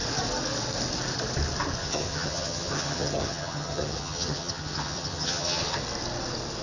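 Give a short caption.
Tteokgalbi (Korean minced short-rib patties) sizzling steadily on a hot griddle.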